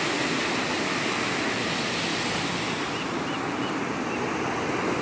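Ocean surf: small waves breaking and washing up on a sandy beach, a steady rushing noise.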